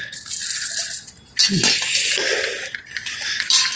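Light metallic clinks and rattles from the wire bail and iron hook of a cast iron Dutch oven as the pot is lifted and carried, with a few sharp clicks along the way.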